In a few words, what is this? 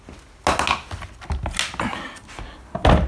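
skateboard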